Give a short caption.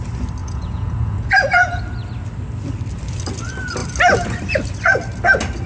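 Dog yipping in short, high barks.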